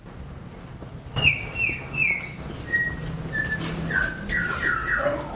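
A run of short whistled notes, the first three high and the rest stepping lower and coming faster toward the end. There is a sharp knock about a second in, as the notes begin.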